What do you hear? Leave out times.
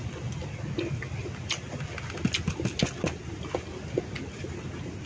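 Close-up eating sounds of a person chewing fresh fruit: irregular wet clicks, lip smacks and small sucking noises, with no steady rhythm.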